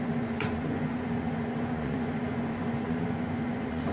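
Steady background hum with one low steady tone running through it, and a single short click about half a second in.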